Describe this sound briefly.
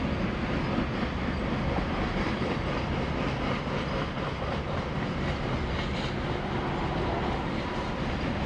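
A container freight train's wagons rolling along the track: a steady rail rumble with wheel clatter.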